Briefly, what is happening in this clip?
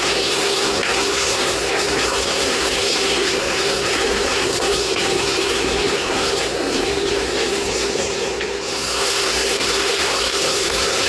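Yogurt-marinated chicken breast pieces sizzling in butter in an enamelled cast-iron pot as the marinade's water cooks off. A wooden spoon stirs and now and then knocks against the pot.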